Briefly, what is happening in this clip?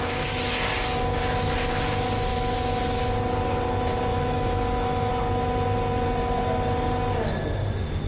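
Workshop background.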